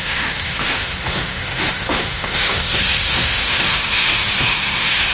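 Mashed potato and sautéed onion-masala being stirred in a hot pan: a steady frying sizzle with irregular short scraping strokes from the stirring utensil.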